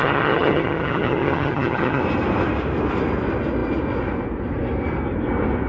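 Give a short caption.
Twin-engine Airbus A320-family jet airliner climbing out just after takeoff.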